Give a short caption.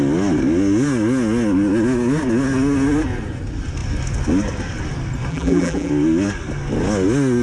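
300cc two-stroke enduro motorcycle engine revving hard under full throttle, its pitch wavering rapidly up and down.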